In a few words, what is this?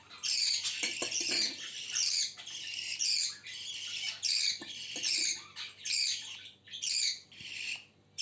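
budgerigar chick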